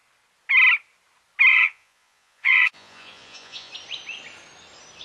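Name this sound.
woodpecker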